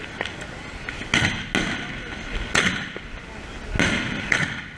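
Fireworks going off: five sharp bangs at uneven intervals, starting about a second in, each trailing off with a short echo.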